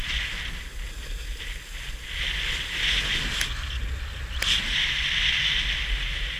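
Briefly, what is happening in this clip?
Wind buffeting an action camera's microphone during a downhill run, a steady low rumble.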